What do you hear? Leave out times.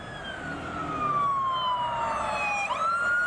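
Fire apparatus sirens on an emergency response.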